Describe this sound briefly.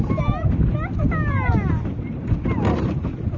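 A child's voice making wordless sliding calls and hums, ending in one long falling tone, over a low wind rumble on the microphone.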